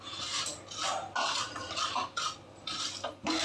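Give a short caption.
A spoon scraping and knocking inside an aluminium kadhai while lumps of unmelted jaggery are stirred around, giving irregular scrapes and clicks.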